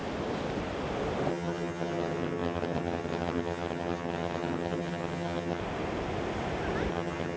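Sea surf washing onto a beach: a steady rush of small breaking waves.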